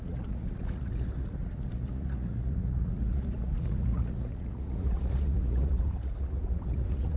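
Wind rumbling on the microphone over water sloshing around a wading angler's legs, about waist-deep, getting louder near the end.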